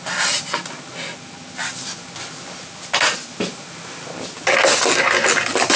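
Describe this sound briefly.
Unpacking handling noises: a polystyrene foam packaging insert, cardboard box and plastic parts being moved, rubbed and knocked.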